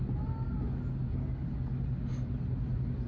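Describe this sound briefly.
Steady low hum and rumble of a large arena hall.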